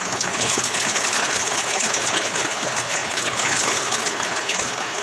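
Rain falling on the glass of a roof window: a steady hiss with scattered faint ticks of drops striking the pane.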